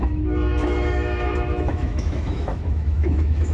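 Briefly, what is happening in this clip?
Freight cars of a train shoved by SD40-2W locomotives rolling through a grade crossing.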